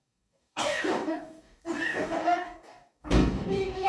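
A person's voice in three loud, wordless bursts, the first about a second in.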